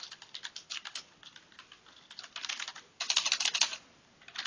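Computer keyboard typing: quick, irregular runs of keystrokes, with a dense flurry a little after three seconds in and a brief pause just after it.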